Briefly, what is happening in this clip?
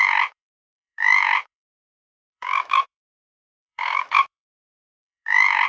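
A frog croaking over and over.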